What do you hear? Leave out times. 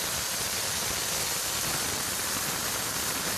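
Oxy-acetylene cutting torch hissing steadily as its jet cuts through steel plate.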